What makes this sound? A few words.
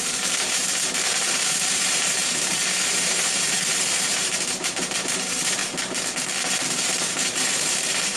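welder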